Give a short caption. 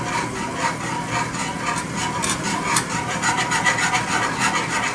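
Wire whisk stirring and scraping against the bottom of a non-stick saucepan of hot milk-and-cream custard: a continuous rapid scratching with many small irregular clicks.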